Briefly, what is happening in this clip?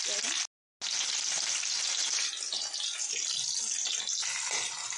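Sliced onions sizzling in hot mustard oil in a kadhai.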